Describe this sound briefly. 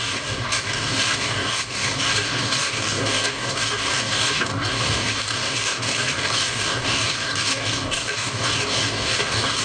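Coffee beans being stirred in a clay roasting pot: a steady, dense rattle and scrape of beans against the ceramic as they are kept moving over the heat.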